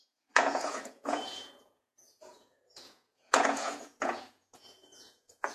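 A spatula scraping and knocking against a metal pan and a steel plate as thick, sticky halwa is scooped out, in about six separate clattering strokes, a few with a light metallic ring.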